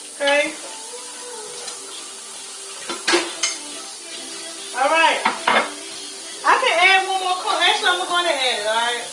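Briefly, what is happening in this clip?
A pot of soup simmering on a stove with a steady low sizzle, the heat just turned up, while a plate and utensils clink a few times.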